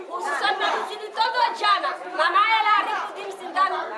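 Women talking, several voices over one another in a room.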